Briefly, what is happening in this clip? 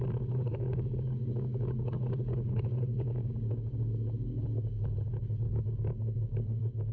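Speedboat's outboard engine running steadily at speed, a constant loud drone, with water rushing along the hull.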